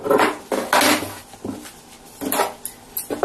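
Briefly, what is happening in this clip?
Large tailoring scissors cutting through double-folded dress fabric.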